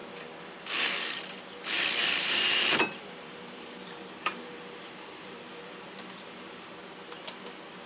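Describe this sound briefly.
Handling noise and metal clinks as a rear brake caliper is worked back over new brake pads and the rotor, over a steady background hum.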